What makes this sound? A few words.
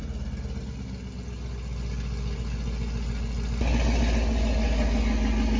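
car engine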